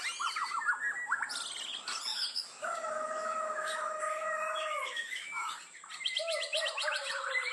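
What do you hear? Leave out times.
Many caged songbirds singing at once: a dense, overlapping chorus of quick warbles, chirps and trills.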